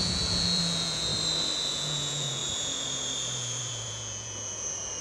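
Gas turbine engine of a jet boat giving a high whine that slowly falls in pitch, with a lower engine note stepping down beneath it, as the turbine winds down.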